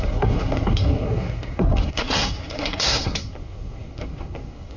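Wooden pocket door sliding shut on its track and thudding against the jamb about two seconds in, then two sharper knocks as the newly fitted round privacy latch is tried.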